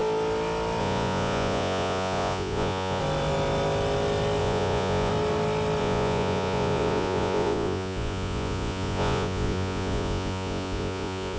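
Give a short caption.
A Lola T70 MK3B's Chevrolet V8 racing engine heard from inside the cockpit, accelerating hard at full throttle: its note rises again and again, cut by a short break at each upshift.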